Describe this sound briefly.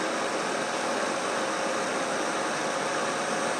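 Electric roof-lift motors of a pop-up truck camper running steadily as they raise the roof, a continuous mechanical hum and whine.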